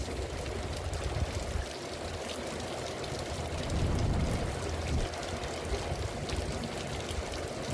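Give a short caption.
Steady rain falling and running off, an even hiss throughout.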